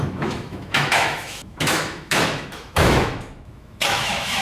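A car hood and door slammed shut in a series of thumps, then the starter cranks the FC RX-7's swapped 5.3 iron-block LS V8 a little after three seconds in, and the engine catches at the very end. This is a start of the swapped V8 before the car is driven out.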